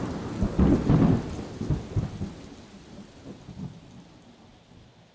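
Thunder in a rainstorm: a sudden loud rumble that rolls for a couple of seconds and then fades away, over a steady hiss of rain.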